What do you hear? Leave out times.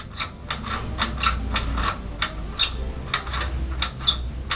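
Horizontal window blind slats rattling and clicking rapidly as they are pulled and straightened by hand.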